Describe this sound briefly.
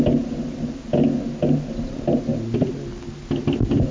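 Fireworks going off: a string of irregularly spaced bangs.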